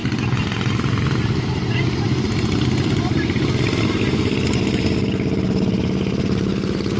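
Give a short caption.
Several modified flathead kart engines racing around a dirt oval, a steady mix of engine notes that drifts up and down in pitch as the karts circle.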